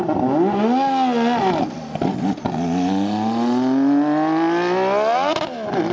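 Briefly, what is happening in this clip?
Honda RA168E 1.5-litre turbocharged V6 of a McLaren MP4/4 Formula One car.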